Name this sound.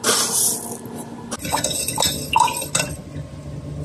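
pouring and stirring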